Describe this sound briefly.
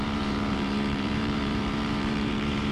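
Honda CB300F Twister's single-cylinder engine, fitted with a tuned camshaft, held at high revs at full speed: a steady, unchanging drone, with wind rushing over the microphone.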